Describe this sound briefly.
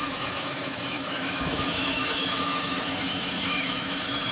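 A dust collector and a 20-inch Jet bandsaw running with a steady whir.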